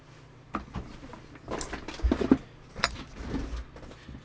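Knocks, clicks and rustling from someone moving around a workbench and handling objects, including putting on headphones, over a faint low steady hum.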